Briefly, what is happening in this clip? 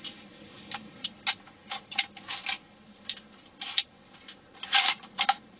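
A run of irregular sharp clicks and light rattles.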